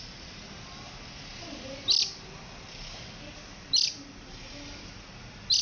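A small bird giving four short, high-pitched chirps, about one every two seconds, over a steady hiss.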